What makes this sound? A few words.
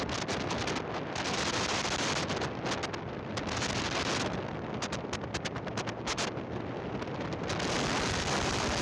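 wind noise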